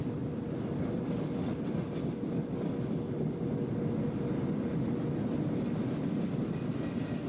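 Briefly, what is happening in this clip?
Freight train of open gondola wagons rolling past, a steady loud rumble and clatter of steel wheels on the rails.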